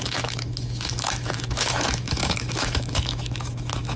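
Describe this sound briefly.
Foil wrapper of a trading card pack being torn open and crinkled by hand: a run of irregular crackles and rustles as the wrapper is pulled off the cards.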